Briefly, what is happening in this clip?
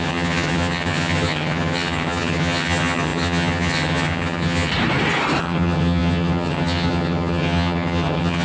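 Train running along the track, a steady rumble with wheels clattering irregularly over the rails, heard from the open rear end of the train.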